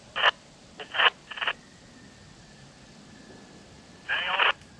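Handheld two-way radio giving short bursts of thin, garbled transmission: a few quick blips in the first two seconds and a longer burst about four seconds in.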